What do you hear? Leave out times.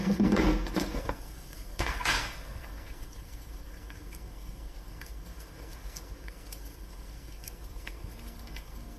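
Hard-boiled eggs rattling and knocking against each other and the walls of a lidded plastic tub as it is shaken, cracking their shells so they peel easily.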